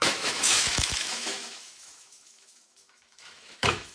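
A sudden crash with a noisy, clattering tail that fades away over about two seconds, then a second short noisy burst near the end.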